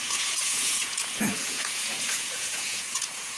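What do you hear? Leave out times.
Sliced pork sizzling in a hot pan as a metal ladle stirs it.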